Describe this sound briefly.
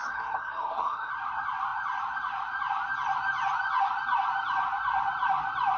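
An emergency vehicle siren in fast yelp mode.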